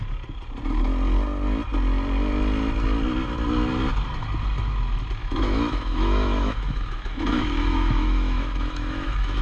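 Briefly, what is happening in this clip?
Dirt bike engine revving up and down over and over as it is ridden over rough ground, with clattering from the bike and a steady low rumble underneath.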